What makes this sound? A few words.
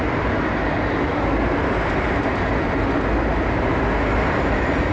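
engine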